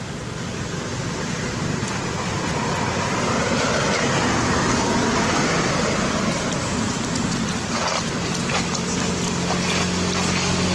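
A motor vehicle engine running and coming closer, its steady hum growing louder toward the end, over a rushing outdoor noise. A few sharp clicks a little past the middle.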